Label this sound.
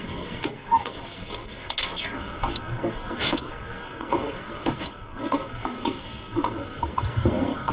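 mouse and keyboard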